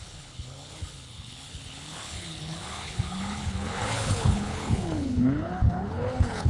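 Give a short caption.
Twin-turbo V10 in an Audi UrS6 revving up and down hard as the car spins its wheels and slides through snow.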